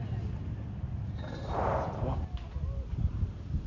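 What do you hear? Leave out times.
Outdoor street ambience.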